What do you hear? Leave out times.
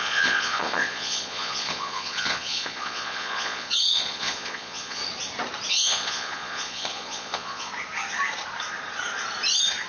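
Utility knife shaving chamfers off a small wooden lure blank: quiet scraping cuts, a few of them louder and sharper. Birds chirp faintly in the background.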